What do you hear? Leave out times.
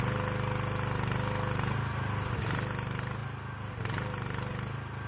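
2023 AGROTK QS12R mini excavator's small engine running under load as the machine is driven on its tracks and slewed, the engine note rising and falling as the controls are worked.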